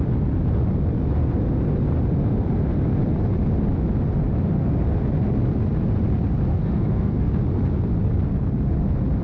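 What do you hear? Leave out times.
Motorcycle riding at road speed: steady wind rush over the microphone with the engine's low hum beneath it.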